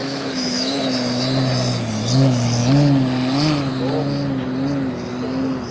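Propeller of a giant-scale Extra 330SC RC plane, driven by a Dualsky GA6000-8 electric brushless outrunner, in flight. It makes a steady drone whose pitch wavers up and down, with a fainter high whine above it. It grows louder for about a second around the middle.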